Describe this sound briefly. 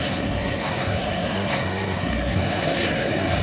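Backpack two-stroke 328 brush cutter engine running at high speed while cutting grass with a long blade, its pitch wavering up and down as the load changes.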